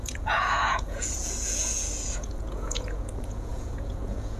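A person's sharp breath while eating very hot chilli sambal: a loud breathy exhale about half a second in, then about a second of hiss as air is sucked in through the teeth. Soft mouth sounds of eating follow.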